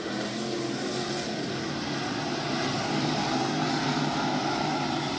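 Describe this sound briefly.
Several dirt late model race cars running laps, their V8 engines rising and falling in pitch as they pass, lift and get back on the throttle.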